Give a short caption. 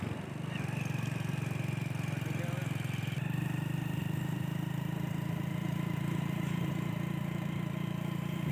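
Motorcycle engine running steadily while riding.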